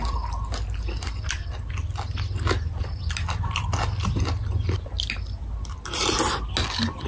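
Close-up chewing of a mouthful of Thai papaya salad: wet, crisp crunches and mouth clicks, with a louder crunchy burst about six and a half seconds in, over a steady low hum.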